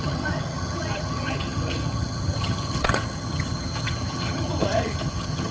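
Softball bat striking a pitched ball once, a single sharp crack about three seconds in.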